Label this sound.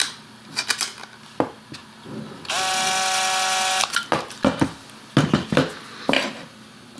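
cordless drill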